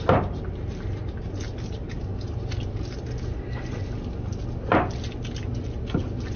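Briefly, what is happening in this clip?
A utensil working softened butter into a mixture in a bowl, with soft squishing and scraping.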